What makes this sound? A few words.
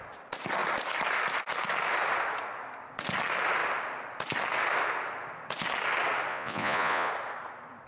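rifle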